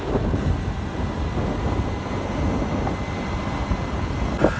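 Steady wind and road noise from a moving vehicle, wind buffeting the microphone.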